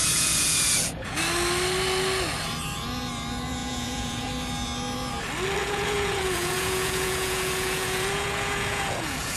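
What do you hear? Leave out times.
Huina alloy RC excavator's small electric motors whining as the boom, arm and bucket move. The pitch steps up and down several times as one motion stops and another starts, over a steady high hiss.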